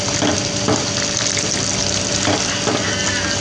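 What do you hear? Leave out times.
Pot of vegetable soup boiling faintly on a stove, a steady low bubbling with scattered small pops and clicks, and a ladle stirring through it.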